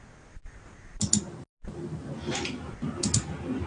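A few faint mouse clicks against near silence, two of them in quick pairs.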